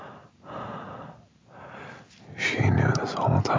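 A man breathing heavily close to the microphone, a few breathy breaths about a second apart, then a louder voiced exhale or gasp with small clicks in the last second or so.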